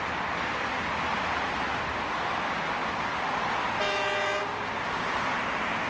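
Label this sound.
train horn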